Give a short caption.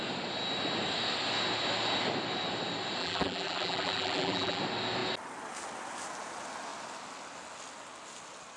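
Jet airliner engines running steadily on the apron.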